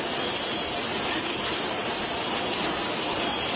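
Steady rushing hiss of heavy rain and rainwater leaking in, with no breaks or distinct drips standing out.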